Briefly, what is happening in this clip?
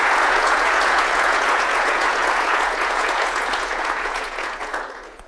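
Audience applauding.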